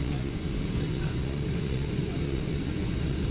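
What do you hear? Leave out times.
Steady low rumble of jet cabin noise inside a Boeing 737-800 in flight: the CFM56-7B engines and the airflow over the fuselage.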